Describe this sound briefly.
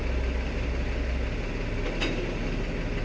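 Peterbilt semi truck's diesel engine idling steadily.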